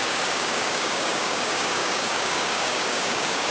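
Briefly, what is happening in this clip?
Mountain waterfall and white-water rapids pouring over rocks in a gorge: a loud, steady rush of water.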